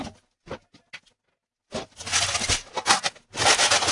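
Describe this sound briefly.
Cleaning at a stainless steel kitchen sink.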